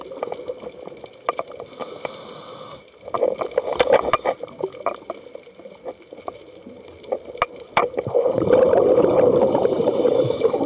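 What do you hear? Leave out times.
Scuba diver breathing through a regulator underwater: a short hiss of the inhale.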